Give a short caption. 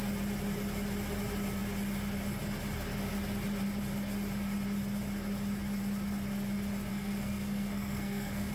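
Steady drone of heavy engines running, with a strong low hum that holds one pitch.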